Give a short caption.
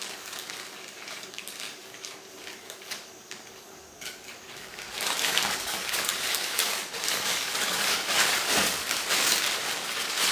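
Plastic packaging being opened.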